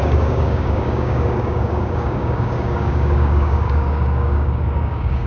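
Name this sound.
vehicle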